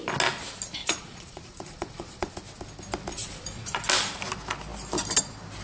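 Small hard objects being handled, clicking and clinking: a run of light irregular clicks with a few louder knocks, one just after the start, one about four seconds in and a couple just after five seconds.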